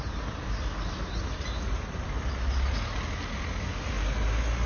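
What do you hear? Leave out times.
Street traffic: cars driving along a city street, heard as a steady noise with a low rumble underneath.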